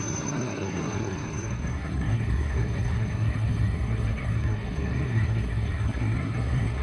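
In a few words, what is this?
fire truck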